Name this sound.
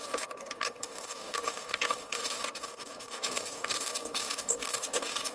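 furniture assembly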